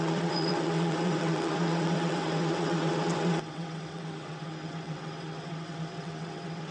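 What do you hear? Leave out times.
Wheeled excavator's rotary broom attachment sweeping grit off asphalt over its diesel engine, a rough noisy scrubbing with stretches of hiss.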